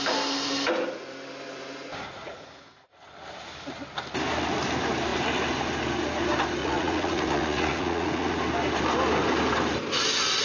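Excavator-mounted Lako harvesting head feeding and debarking a eucalyptus log. The carrier's engine hums steadily while the rollers grind and scrape along the stem, with louder rasping bursts near the end.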